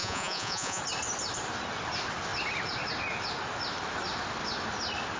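A small bird calling: a quick run of high, downward-sliding chirps in the first second and a half, then slower chirps about twice a second, over a steady outdoor hiss.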